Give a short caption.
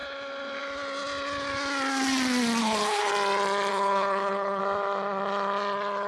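HobbyKing 'Red Head' pulse jet on a Multiplex Funjet Ultra RC plane in flight, a loud, steady buzzing drone.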